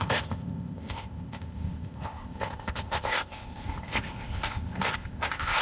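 Retail packaging of a boxed pair of earphones being handled and opened: scattered light clicks and taps with soft rustling and scraping, the sharpest click a little past the middle.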